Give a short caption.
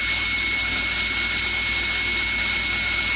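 Automatic wood-handle turning lathe running as it turns and sands a wooden handle: a steady machine whine with several held high tones over an even noise and a low hum.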